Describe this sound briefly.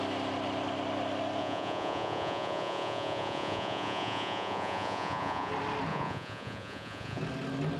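SUV engine held at high revs during a tyre-smoking burnout, its pitch wavering slightly.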